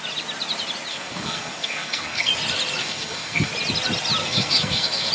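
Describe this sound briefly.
Birds chirping and twittering in a mixed chorus.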